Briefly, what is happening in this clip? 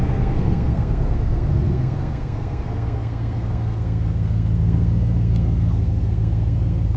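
Ram pickup truck driving, heard from inside the cab: a steady low engine hum over road noise.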